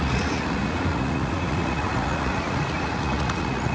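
Steady low rumble of outdoor background noise, with a faint thin whine that fades out about three seconds in.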